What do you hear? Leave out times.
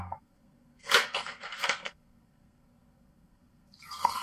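A sharp knock on the kitchen counter.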